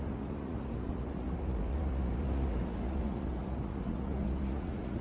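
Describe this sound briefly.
City road traffic: a steady low rumble of passing and idling vehicles.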